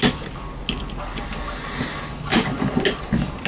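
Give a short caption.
Scattered sharp metal clicks and taps of circlip pliers gripping and working a retaining ring on the greasy front barrel of a Hitachi H45MRY demolition hammer.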